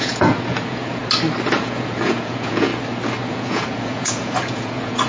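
A metal water bottle set down on a wooden table with a single knock about half a second in, followed by chewing with a few sharp lip smacks and mouth clicks.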